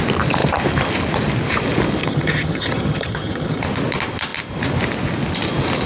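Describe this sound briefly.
Close-miked eating of mala (spicy Sichuan) crayfish: a string of short cracks and crunches as the shells are broken and peeled.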